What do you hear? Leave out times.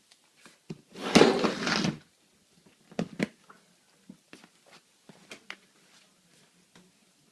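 Household handling sounds: a soft sliding swish.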